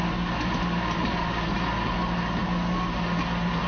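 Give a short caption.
Kubota L2501 tractor's three-cylinder diesel engine running steadily while pulling a disc harrow through the ground.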